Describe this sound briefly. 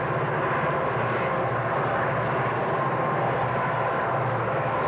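Steady, distant drone of a diesel freight train's locomotives and rolling cars working along the mountainside.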